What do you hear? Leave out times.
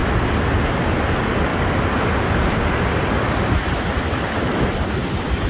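Steady rush of surf with wind buffeting the microphone.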